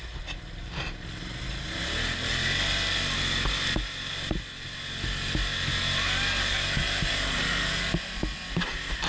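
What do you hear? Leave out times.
ATV engine running under load in mud.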